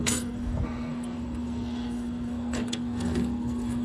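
A sharp knock at the start, then a few light clicks, as a tractor grill guard and its expanded-metal mesh are handled against the hood, over a steady low hum.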